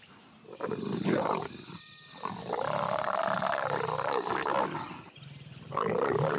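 Leopards growling during mating: a short growl about a second in, then two long, drawn-out growls.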